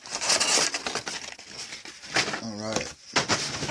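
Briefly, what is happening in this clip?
Hands handling a cardboard trading-card box and the gold foil card packs inside it: irregular rustling, crinkling and small clicks of packaging, louder in a few stretches.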